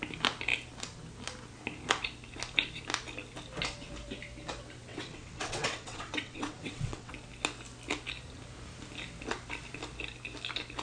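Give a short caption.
Close-up eating sounds of a person working through chicken wings: quiet chewing with frequent small sharp clicks and crunches as the meat is pulled and picked off the bones.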